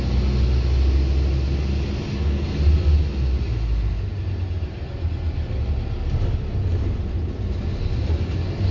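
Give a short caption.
Scania single-deck bus's diesel engine heard from inside the passenger saloon.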